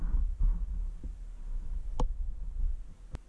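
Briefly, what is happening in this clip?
Hands handling and fitting together small pressed-steel toy forklift body parts on a carpeted bench: dull low thumps and rubbing, with scattered light metallic clicks and ticks.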